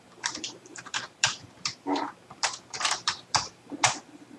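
Computer keyboard being typed on: an uneven run of short key clicks as a name is keyed in.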